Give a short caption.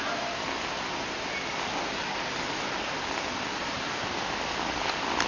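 Steady hiss of background noise.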